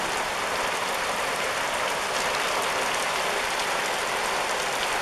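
Hail and heavy rain falling on a wet street: a steady hiss dotted with faint ticks of stones striking.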